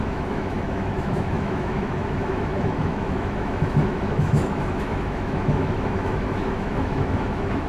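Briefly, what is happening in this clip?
Inside a train's vestibule under way: steady rumble and clatter of the wheels on the rails with a constant hum.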